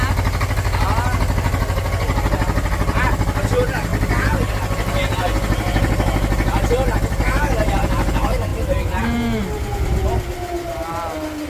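Small wooden boat's engine running with a rapid, even beat, then easing off near the end with its pitch falling and the rumble dropping away as the boat slows near the pier. Faint voices are heard over it.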